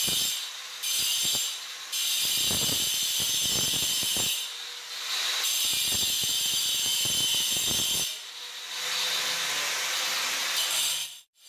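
Electric angle grinder with an abrasive disc grinding a bevel into the edge of a granite countertop: a loud, high grinding whine that dips several times and cuts out for a moment near the end.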